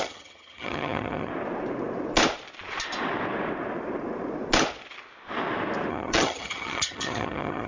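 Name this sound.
rifle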